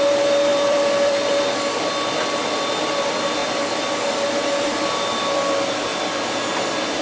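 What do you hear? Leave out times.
Arçelik K 1766 1400 W electric meat grinder running steadily under load, its motor giving a constant whine while meat is pushed down the feed tube and minced through the plate.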